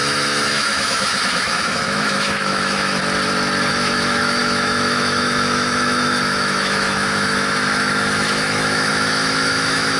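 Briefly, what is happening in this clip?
Lambretta SX 200 scooter's single-cylinder two-stroke engine running under way.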